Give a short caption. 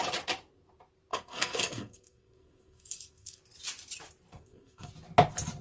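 Kitchen utensils clinking and scraping against a bowl in four short bursts while the tofu mixture is prepared.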